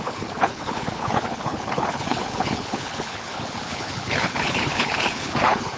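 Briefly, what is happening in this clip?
Small, choppy sea waves breaking and splashing against rock boulders, with wind buffeting the microphone.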